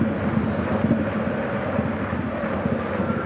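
Football stadium crowd noise: a steady din of supporters' voices, with many short, sharp beats scattered through it.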